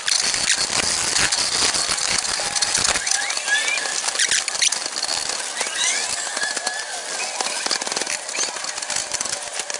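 Small hand blade scraping and chipping hardened Gorilla Glue squeeze-out off the cracks of a glazed terracotta pot: a run of rapid scratchy strokes, with a few short squeaks from the blade.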